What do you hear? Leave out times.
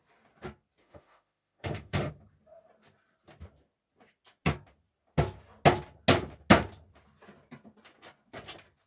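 Fir-board planter's top rim being knocked into place by hand: a long run of irregular sharp knocks on wood, some in quick clusters.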